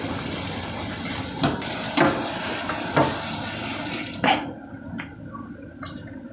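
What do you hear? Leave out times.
Tap water running into a metal colander of crawfish in a stainless steel kitchen sink as they are rinsed and stirred by hand, with a few sharp knocks of shells against the colander.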